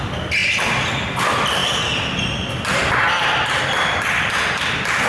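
Badminton play in a large echoing hall: sharp racket strikes on a shuttlecock and footwork on the court floor, repeated knocks over the steady din of play on other courts.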